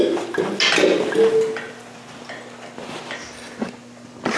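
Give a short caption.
Workshop handling noises.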